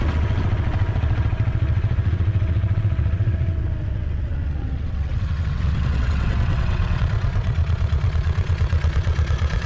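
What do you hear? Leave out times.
Ursus C-330 tractor's two-cylinder diesel engine running under load while pulling field implements, with a fast, even firing beat. Its pitch and loudness shift several times along the way.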